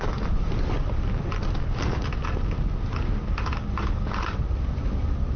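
About a dozen light, irregular clicks and ticks from gear being handled, over a low steady rumble.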